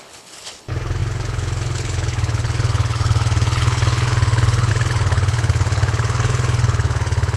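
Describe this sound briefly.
Brush and branches crackling and snapping as a felled, snow-covered tree is dragged off the trail.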